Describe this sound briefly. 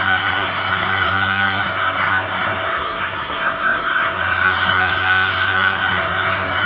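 Vintage John Deere tractor engine running steadily at road speed, with a steady whine whose pitch drifts up and down slightly.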